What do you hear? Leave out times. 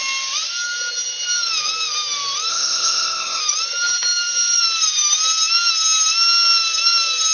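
Small high-speed rotary tool with an abrasive wheel grinding the steel teeth of a pipe vise jaw: a high whine that wavers in pitch as it bears on the metal.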